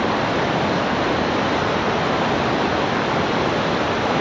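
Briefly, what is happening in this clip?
Fast-flowing river water rushing over rocks, a steady, even rush with no breaks.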